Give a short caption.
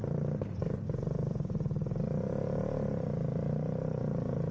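Vespa extreme's two-stroke single-cylinder engine running under way through its restrictive 'sapi tank' exhaust.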